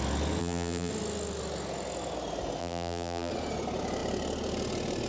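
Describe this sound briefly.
Cummins Big Cam III 855 inline-six turbo diesel idling steadily with open-engine diesel clatter.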